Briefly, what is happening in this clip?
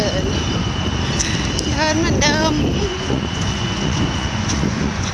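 Steady low rumble of road traffic, with wind buffeting the microphone.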